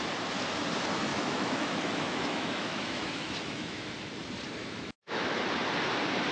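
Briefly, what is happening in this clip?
Sea waves breaking on a beach.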